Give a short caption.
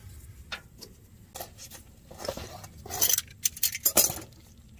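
A metal fuel line and mechanical fuel pump scraping, rubbing and knocking against the engine and chassis as they are worked down and out from under a van.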